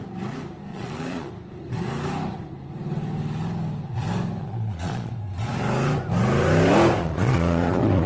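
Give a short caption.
Rock bouncer buggy's engine revving in repeated throttle bursts as it claws up a rock climb, rising and falling in pitch.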